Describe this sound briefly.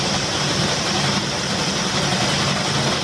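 Heavy machinery engine idling steadily, a constant low hum with no change in speed.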